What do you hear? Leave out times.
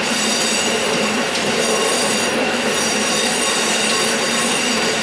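KiHa 11 diesel railcar running along the line: steady running noise with high whining tones over it, and a few sharp knocks from the wheels.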